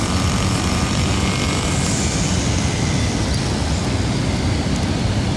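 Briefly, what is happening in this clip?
Brush cutter engine running steadily, its pitch wavering slightly.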